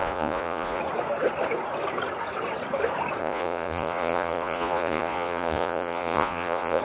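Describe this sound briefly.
Shallow, partly frozen mountain stream trickling and gurgling over stones beneath ice ledges, a steady running-water sound.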